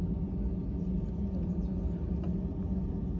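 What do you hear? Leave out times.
Jet airliner cabin noise during taxi, heard inside the cabin: a steady engine drone with a constant low hum and an even rumble underneath.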